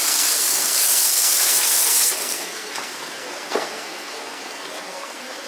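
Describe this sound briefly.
Running water splashing hard, as from a tap or hose at a fish-cutting counter.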